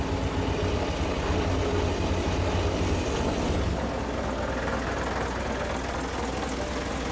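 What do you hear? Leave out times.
Isuzu Giga truck's diesel engine idling steadily.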